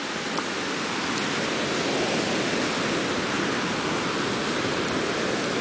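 Ocean surf washing over a rocky shore, a steady rushing noise.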